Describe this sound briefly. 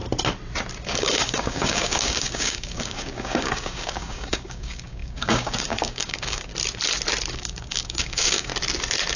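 Silver foil wrapper of a trading-card pack being torn open and crumpled by hand.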